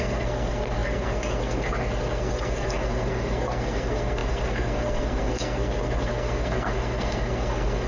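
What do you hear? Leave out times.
Aquarium running.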